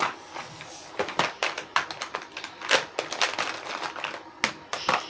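A plastic sketch-pen box being handled and opened: irregular clicks and clatters of the plastic case and lid, with felt-tip pens rattling inside as they are picked out.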